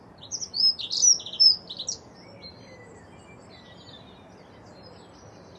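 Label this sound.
songbird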